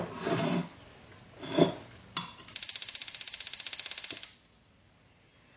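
A jeweller's soldering torch being readied and lit: a few short hisses and knocks, then a rapid, even rasping tick for nearly two seconds that stops abruptly.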